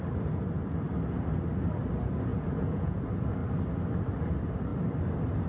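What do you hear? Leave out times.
Steady low rumble inside the cabin of an Airbus A380 rolling on the ground just after landing, with its wing spoilers still raised.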